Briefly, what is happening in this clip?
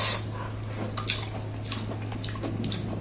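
Fingers mixing rice and curry on a steel plate, with faint wet squishing and small clicks.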